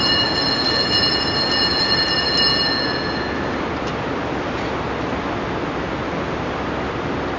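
Altar bells (sanctus bells), a cluster of small bells shaken repeatedly with a bright, high ringing that fades out about three and a half seconds in, marking the elevation of the host at the consecration. After that only a steady hiss of room tone remains.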